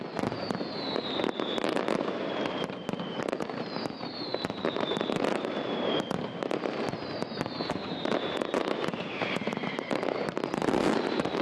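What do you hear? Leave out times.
Aerial fireworks display: a dense, unbroken barrage of shell bursts, bangs and crackling.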